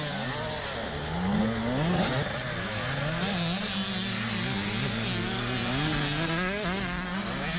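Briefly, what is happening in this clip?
Several dirt bike and pit bike engines idling and revving at once, their pitch repeatedly rising and falling over a steady low idle.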